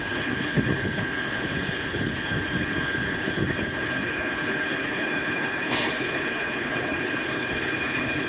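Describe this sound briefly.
A ScotRail Class 385 electric train standing at the platform, its on-board equipment giving a steady high whine of several tones over a low rumble.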